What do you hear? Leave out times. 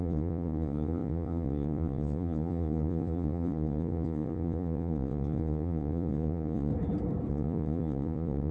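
Steady cabin noise of a jet airliner in flight, heard from a window seat: an even, low rushing of engines and airflow with no change in level.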